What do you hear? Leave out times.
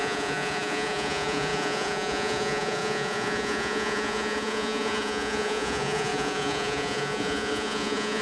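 Tormach PCNC 1100 CNC mill's spindle driving an endmill through aluminium while decking off leftover stock in an adaptive roughing pass. It makes a steady machine whine of several held tones.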